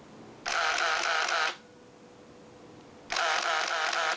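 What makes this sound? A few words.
camera motor drive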